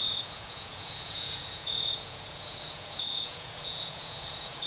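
Crickets chirping: repeated short high chirps, some a little lower in pitch than others, over a low background rumble.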